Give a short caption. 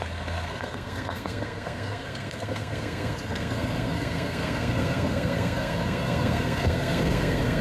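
Range Rover Sport wading slowly through a muddy trail puddle toward the microphone: its engine runs low and steady while water washes around the wheels, both growing steadily louder as it approaches.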